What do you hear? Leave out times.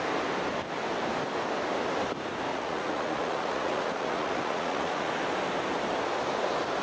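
Surf breaking on the beach with wind buffeting the microphone: a steady noise of wind and waves.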